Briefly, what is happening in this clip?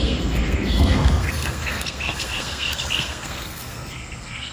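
Outdoor ambience.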